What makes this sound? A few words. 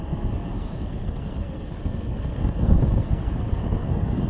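mountain bike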